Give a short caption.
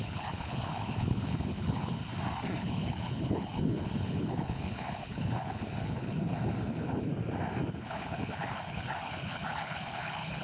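SAME Tiger 75 tractor's diesel engine running steadily under light load while it tows and powers a Sipma Maja 7535 bale wrapper.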